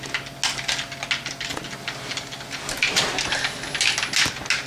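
Irregular light clicking and tapping, several clicks a second, typical of game controller buttons and thumbsticks being worked, over a faint steady hum.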